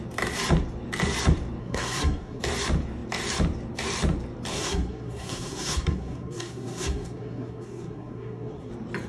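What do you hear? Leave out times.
Chef's knife slicing a red onion into thin strips on a wooden cutting board.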